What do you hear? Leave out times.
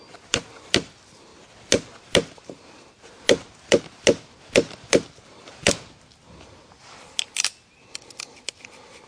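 Short-handled Beavercraft AX1 hatchet chopping into wood.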